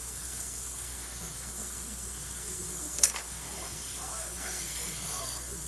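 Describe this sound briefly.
A steady hiss over a low hum.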